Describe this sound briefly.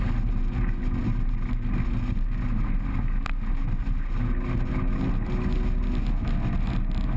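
A 6 m RIB's 200 hp outboard engine, turning a Solas HR4 23-pitch propeller, running hard at planing speed as the boat picks up from about 19 to 35 knots, with a steady rush of wind and water.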